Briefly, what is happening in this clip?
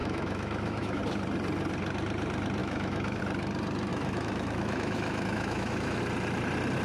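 Diesel farm tractor engine running steadily as the tractor drives along, heard close up from the seat beside the driver.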